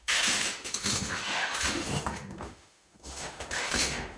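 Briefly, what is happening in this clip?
A galvanized sheet-metal drip pan being handled and set down on a vinyl floor: irregular rattles, scrapes and several sharp knocks.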